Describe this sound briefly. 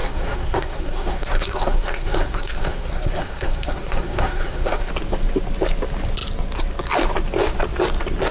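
Close-miked chewing of spicy tteokbokki (rice cakes, glass noodles and clams): a steady run of small mouth clicks and smacks.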